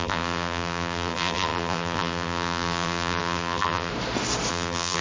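Cardstock being scored with a bone folder on a plastic Scor-Buddy scoring board: a few light clicks and taps of the tool, the sharpest about three and a half seconds in, and two short scrapes of the folder or card sliding across the board.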